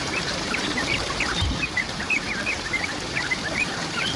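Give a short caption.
Waterfall rushing steadily, with a chorus of birds calling over it in quick runs of short chirps.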